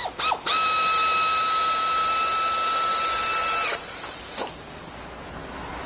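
Pneumatic air ratchet driving the backplate bolts of a pump. It gives two quick blips, then runs for about three seconds with a steady high-pitched whine and air hiss, stops, and gives one more short burst near the end.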